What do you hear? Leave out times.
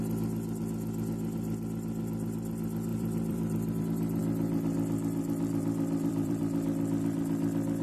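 CNC milling cutter cutting into the side of a heavy steel block.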